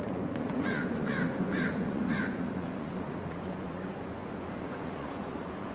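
A bird calling four times in quick succession, about two harsh calls a second, over a steady low rumble.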